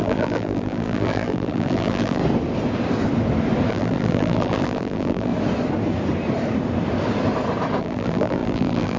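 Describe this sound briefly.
Freight train cars rolling past, their steel wheels clicking over rail joints on top of a steady rumble.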